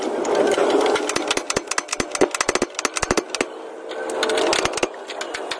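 Hammer striking a chisel on the crumpled sheet steel of a Tata Signa truck cab's damaged front corner, metal-on-metal blows in quick runs of several a second with a short lull about three and a half seconds in.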